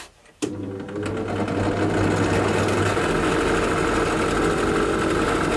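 Performance Power Tools benchtop drill press switched on just under a second in, its motor and spindle then running steadily with an even hum. It is being run to check whether a freshly tightened screw has cured its rattle.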